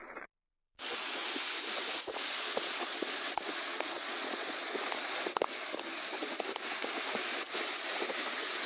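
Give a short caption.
Heavy rain pouring and streaming down: a loud, steady hiss with scattered sharp taps.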